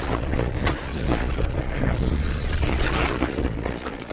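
Mountain bike riding down a rocky trail: wind buffets the microphone in a constant low rumble, with scattered sharp knocks and rattles from the tyres and frame over the rocks.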